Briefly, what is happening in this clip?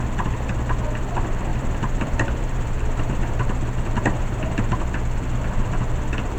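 Typing on a computer keyboard.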